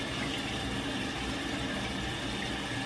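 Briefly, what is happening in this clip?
Bathroom sink tap left running, a steady rush of water into the basin.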